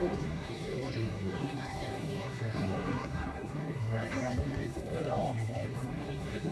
berlin wall of sound - lohmuhle sommerfest 2. f.bogdanowitz 29/08/09
Berlin, Germany